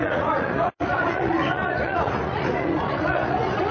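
Overlapping chatter of several people talking at once among spectators, with no single clear voice. The sound drops out completely for an instant about a second in.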